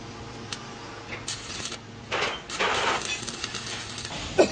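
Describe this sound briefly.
Stick (arc) welding on a steel gear blank.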